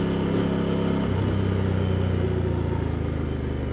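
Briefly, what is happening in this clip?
Honda Africa Twin's parallel-twin engine under way, heard close from an engine microphone; its note drops and climbs again several times as the throttle is eased and reopened.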